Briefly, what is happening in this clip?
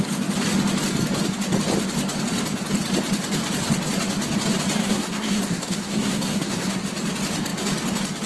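Radial aircraft engine running on a test stand, a steady rough drone.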